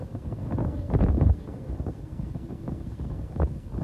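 Wind buffeting the microphone as the camera is swung through the air on a tall fairground ride, in uneven gusts with a louder one about a second in.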